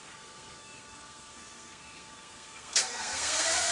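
Pagani Zonda Cinque's Mercedes-AMG V12 being started. A steady faint whine runs for about three seconds, then the starter cuts in suddenly and the engine cranks and fires near the end.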